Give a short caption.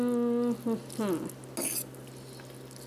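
A metal fork stirring cooked instant ramen noodles in a stainless steel pot, with several sharp clinks of the fork against the pot.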